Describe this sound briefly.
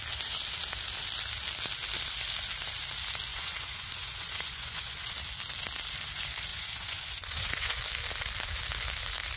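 Two sirloin steaks sizzling in a very hot frying pan over a wood-burning camp stove.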